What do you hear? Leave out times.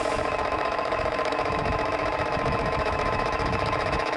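Metal lathe running steadily, its tool taking a light facing cut across a spinning bronze workpiece, with the scrape of the cut and the rattle of chips over the machine's hum.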